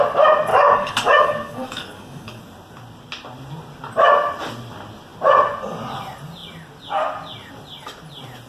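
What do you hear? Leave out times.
A dog barking in short repeated barks.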